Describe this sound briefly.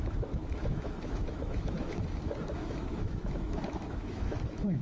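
Wind buffeting a bike-mounted action camera's microphone while riding at speed on a road.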